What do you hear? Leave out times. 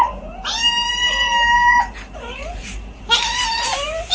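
Cat meowing over and over: a string of short, bending meows.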